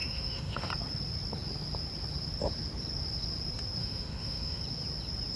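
Insects trilling steadily in a high, even buzz that breaks off briefly now and then. A bird gives a quick run of short falling chirps about half a second in. A low rumble sits underneath.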